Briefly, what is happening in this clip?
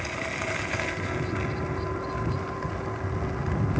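RadRunner electric bike's geared rear hub motor whining steadily under power while riding on pavement.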